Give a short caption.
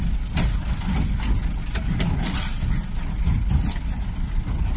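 Nissan tipper truck's engine running with a steady low rumble, while its body rattles and knocks over and over as it lurches along a rough, rutted dirt track.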